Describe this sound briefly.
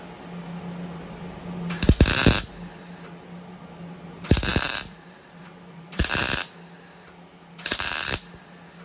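MIG welder stitch-welding a sheet-steel patch into a 1969 Plymouth Road Runner's tail panel in short tacks.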